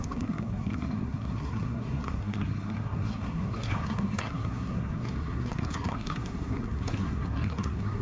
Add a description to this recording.
The end of the end of Pointe d'Arçay, a sandy jetty in the sea. The small waves and a fishing vessel passing.